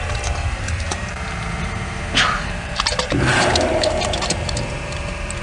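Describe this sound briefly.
Scattered, irregular clicks and taps from hands on the recording device close to the microphone, over a low rumble.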